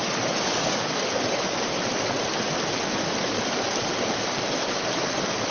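Steady, even rush of a shallow, fast-flowing river.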